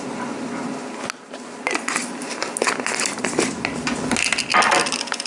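Spice jar handled while seasoning is added: one sharp click about a second in, then a run of small irregular clicks and crinkles.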